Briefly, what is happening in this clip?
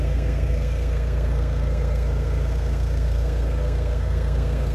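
An engine running steadily at idle: a low, even hum that does not change.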